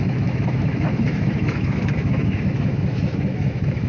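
Steady low rumble of vehicle engine noise, with a few faint clicks.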